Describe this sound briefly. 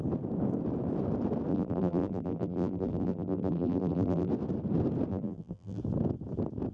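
Wind buffeting the camera microphone.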